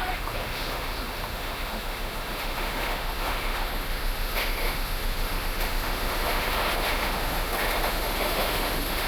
Diaohe Market, Zhongzheng Dist., Keelung City - in the market
Traffic Sound, Vendors, Walking in the market